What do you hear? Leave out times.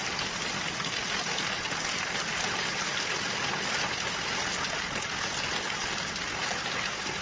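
Heavy rain mixed with hail pouring down in a steady hiss that starts abruptly.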